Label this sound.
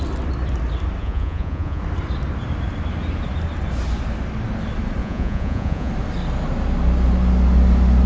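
wind and traffic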